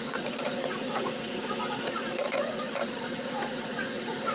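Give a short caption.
Cardboard pieces and masking tape being handled and pressed together: scattered sharp taps and rustles.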